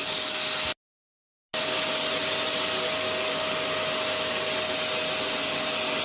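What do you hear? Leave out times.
Tacklife PVC01A wet and dry vacuum cleaner running as a blower, air rushing out of its hose over a steady motor whine.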